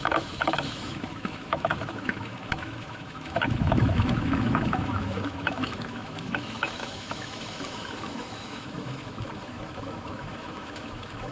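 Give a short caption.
Scuba divers breathing from regulators underwater.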